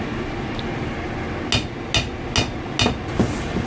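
Four sharp taps in quick succession, about two a second, each with a short metallic ring, as something is knocked against a stainless steel mixing bowl.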